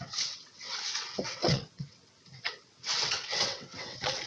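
Hands pushing a rolled pancetta, wrapped in a dry casing sheet, into sausage netting over a plastic tube. It makes faint, irregular rustling and scraping with a few soft knocks.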